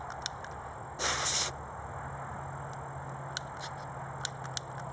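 Repeated sharp clicks of a long-nosed utility lighter's igniter being worked again and again without catching: a couple near the start, then a quick run in the second half. About a second in, a short loud hiss lasts about half a second.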